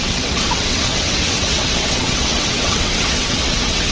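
Steady rush of stream water flowing over rock into a pool, an even hiss with no breaks.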